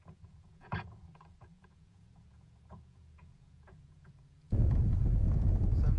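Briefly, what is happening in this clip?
Handling sounds in a kayak while a bass is held and unhooked.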